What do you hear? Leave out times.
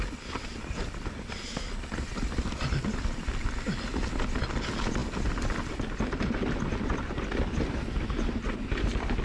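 Kona Process X full-suspension mountain bike riding fast down rocky singletrack: a continuous clatter of tyres over dirt and rocks, with the chain and frame rattling and wind rumbling on the helmet camera's microphone.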